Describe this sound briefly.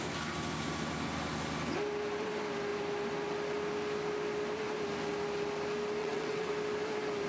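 Truck-mounted concrete boom pump pumping.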